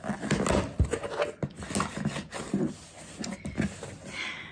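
Blade slitting the tape on a cardboard shipping box: irregular scrapes, clicks and taps as the cardboard is cut and handled.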